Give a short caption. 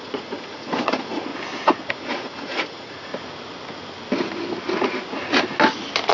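Cardboard toy box being opened and its packaging handled.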